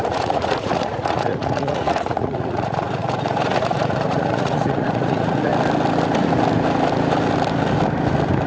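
Motor scooter ridden along a road, its engine running steadily under a rush of wind noise on the microphone; the engine hum settles into a steady tone about two and a half seconds in.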